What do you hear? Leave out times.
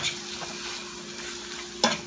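A utensil scraping and clinking irregularly against a frying pan as salmon with onions and bell peppers is stirred and broken up, over a steady sizzle of butter and oil.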